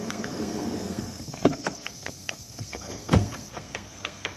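A car rolling to a stop on its tyres, then quick hard-soled footsteps running down stone steps: sharp, uneven clicks a few per second with one heavier thud about midway. A steady high drone of insects runs underneath.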